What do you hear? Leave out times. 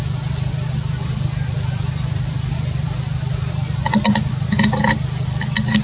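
A steady low hum, like an engine idling.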